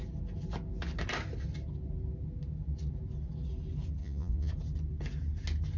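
A tarot deck being shuffled by hand, with a card drawn from it: soft scattered card snaps and riffles, one louder snap about a second in, over a low steady hum.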